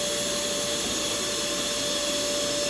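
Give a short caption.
Red canister vacuum cleaner running steadily with a constant whine while its hose nozzle is worked inside the kitchen cabinet bases.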